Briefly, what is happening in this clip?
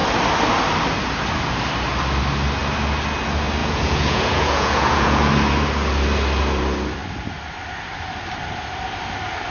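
Bombardier Flexity Swift trams running on rail: an electric whine that rises and falls in pitch over wheel and rail noise.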